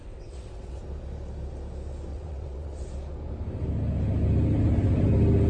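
City bus engine running and accelerating, heard from on board: a low rumble that builds steadily, then grows clearly louder about three and a half seconds in.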